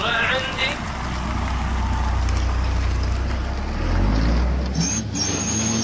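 Vehicle engine idling: a steady low rumble that swells briefly about four seconds in, then cuts off near the end.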